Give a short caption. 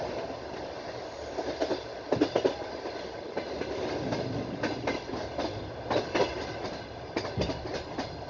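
Clickety-clack of a passenger train's wheels over the rail joints, heard from inside the carriage over a steady running rumble.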